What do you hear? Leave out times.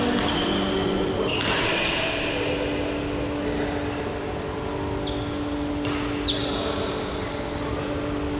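Badminton rally.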